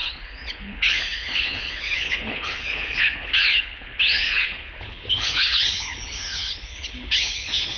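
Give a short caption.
Infant long-tailed macaque screaming in distress while an adult holds it down: a long series of loud, shrill screams with brief gaps between them, the pitch arching up and down within each scream.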